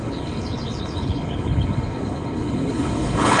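Low wind rumble on the microphone with faint high bird chirps, then just before the end a single loud, sharp crack of a Ping G LS Tec driver striking a golf ball off the tee, a flush, well-struck drive.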